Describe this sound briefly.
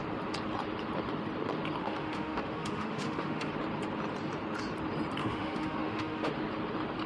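Close-miked chewing and mouth sounds of a person eating rice and curry by hand: irregular small clicks and smacks of lips and fingers over a steady background hiss and faint hum.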